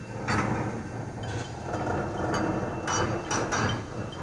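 Railroad tank cars rolling slowly past, a low rumble under sharp metallic knocks from the wheels, trucks and couplers: one about half a second in and three louder ones in quick succession about three seconds in.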